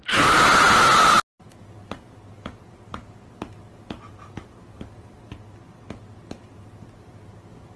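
A loud, harsh noise blast lasting about a second, cut off abruptly. Then a run of light, sharp slap sounds, about two a second and about ten in all, timed to a cat swatting at another cat.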